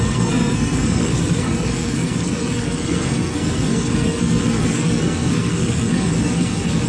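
Steady low rushing hum from a gas kitchen range with its burner lit under a pan of frying oil heating toward 375°F. No sizzling yet.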